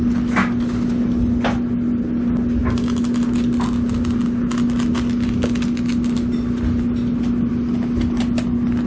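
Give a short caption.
Utility knife slicing through carpet backing along the edge, in many short rasping strokes, with the cut strip scraping as it is pulled away. A steady low hum runs underneath throughout.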